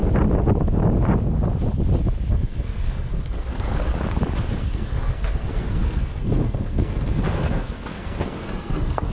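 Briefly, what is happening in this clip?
Wind rushing over the microphone while skiing downhill, with the hiss of skis on snow swelling and easing through the turns.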